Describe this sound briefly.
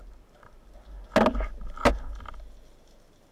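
Underwater sounds of a speargun shot and the struggle after it, heard through the camera fixed to the gun.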